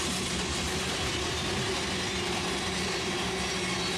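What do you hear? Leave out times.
Freight train tank cars rolling past at close range: a steady rumble of steel wheels on rail, with a few faint steady ringing tones over it.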